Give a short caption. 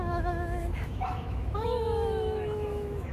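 A woman's voice making two long, wavering, drawn-out vocal sounds.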